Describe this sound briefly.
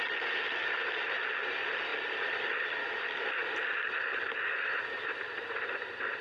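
Steady rushing road and wind noise from a motor scooter on the move.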